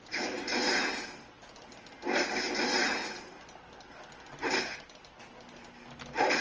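Computer keyboard keys pressed rapidly in four short bursts of clatter, with pauses between them, as the left-hand keys are worked during a game.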